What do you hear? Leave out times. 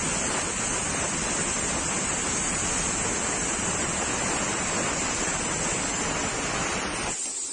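Resanta IPR-40 inverter plasma cutter cutting through a rusty steel angle bar.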